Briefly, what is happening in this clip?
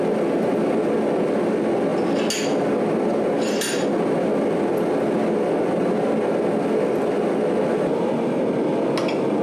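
Blacksmith's forge running with a loud, steady rush while the workpiece heats, with a few sharp metal clinks of tongs or tools against the forge.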